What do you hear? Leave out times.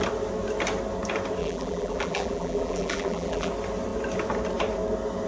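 Electric potter's wheel humming steadily while a metal trimming tool scrapes and clicks against a leather-hard clay bowl, shaving off curls of clay.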